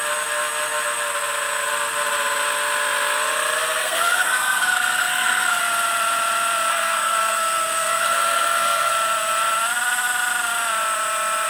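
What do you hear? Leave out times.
FPV quadcopter's brushless motors and propellers whining in flight.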